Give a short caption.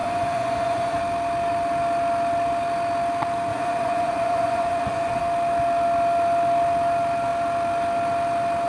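A machine running steadily.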